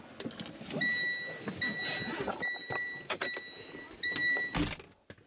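A semi truck cab's warning chime sounding five even, steady beeps. The beeping stops as a door slams shut about four seconds in. Before it come knocks and clicks of someone climbing in.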